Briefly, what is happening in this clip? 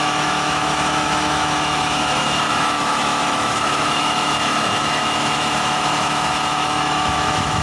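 Steady drone of an engine-driven machine running at constant speed.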